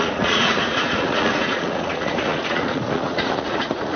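Charcoal pouring out of a bag into a perforated metal charcoal basket: a steady clatter of many small knocks as the pieces tumble onto each other and the metal.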